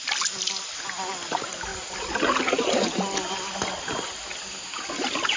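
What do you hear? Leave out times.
Wooden paddle dipping and pulling through still river water beside a dugout canoe, with a splash and drip at each stroke.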